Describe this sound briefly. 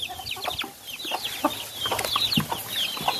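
Free-range chickens clucking, with many short, high, falling chick peeps throughout.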